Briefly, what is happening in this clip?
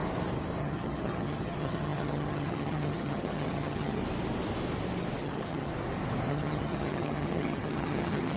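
Concrete-cutting equipment running with its engine-driven power unit: a loud, steady machine noise that holds without a break.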